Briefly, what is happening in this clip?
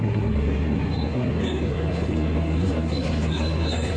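Crawler bulldozer's diesel engine running steadily with the clanking of its steel tracks.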